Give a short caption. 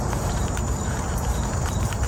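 Insects chirring in one steady high-pitched tone, over a continuous low rumble and soft footsteps on grass.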